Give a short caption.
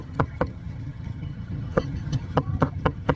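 Knife chopping grilled pig head meat against a large metal pan.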